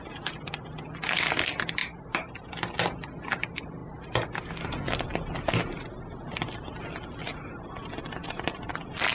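Plastic piping bag crinkling and crackling in the hand as it is squeezed to pipe whipped double cream, in faint, irregular short bursts.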